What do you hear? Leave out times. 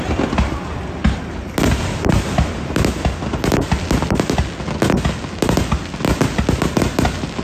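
Fireworks display.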